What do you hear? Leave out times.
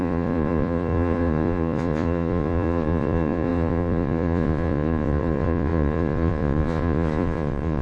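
Airliner's jet engines at takeoff thrust heard inside the cabin: a steady, loud rush of noise with several held tones, over rumble from the wheels on the runway.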